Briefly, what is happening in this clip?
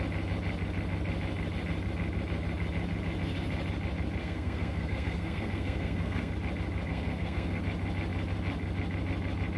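Foden steam wagon running along the road, heard from on board: a steady mechanical clatter with a fast, even beat from its engine and running gear.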